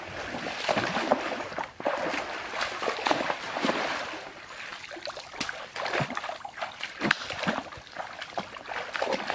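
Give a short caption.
Water splashing and trickling in a shallow river.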